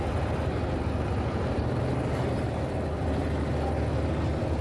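Busy city street ambience: a steady low rumble of traffic.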